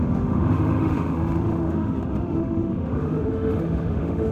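Quad ATV engines running at a steady cruising speed, a loud even drone with a held pitch over a low rumble.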